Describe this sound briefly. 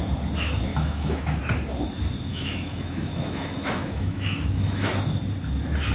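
Steady high-pitched insect trill, like crickets, over a low hum, with faint short ticks scattered through.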